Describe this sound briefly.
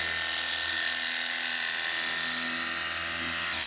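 A VEVOR cordless, battery-powered power washer's pump runs steadily, its water jet hissing against the tractor's metal.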